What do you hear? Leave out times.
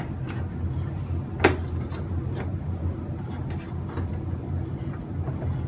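Hands handling a plastic RC boat hull while pulling out its LiPo battery: scattered small clicks, rubs and knocks.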